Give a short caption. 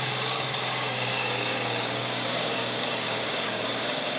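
Case IH pulling tractor's diesel engine running flat out under load, dragging the sled, a loud steady drone.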